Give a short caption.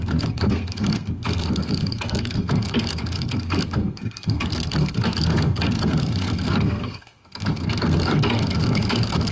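Electric arc crackling and sizzling between two thin copper wires shorted across the rectified DC output of a washing machine's brushless motor turned as a generator; a fairly steady, continuous arc, as DC gives.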